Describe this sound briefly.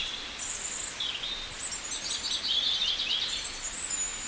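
Birds chirping and singing, a steady stream of short, high calls and quick trills over a faint background hiss.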